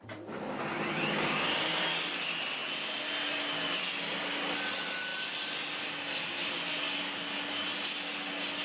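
Table saw motor starting and spinning up to speed, running steadily while the blade cuts a block of wood to length. Near the end it is switched off and winds down.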